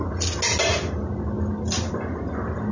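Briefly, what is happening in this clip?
Metal table knife spreading mayonnaise over a slice of bread, a soft scraping with scattered clicks of the knife.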